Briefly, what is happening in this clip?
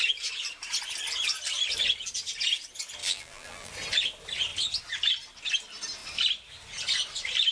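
A flock of budgerigars chattering and chirping, many short calls overlapping without a break.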